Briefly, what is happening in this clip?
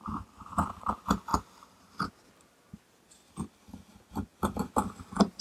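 A small metal spatula crushing and scraping pressed powder in a makeup palette's metal pans.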